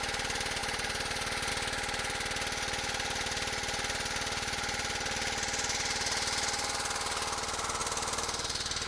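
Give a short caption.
Stern-mounted single-cylinder diesel engine driving a long-tail boat propeller, running steadily with a fast, even chugging beat.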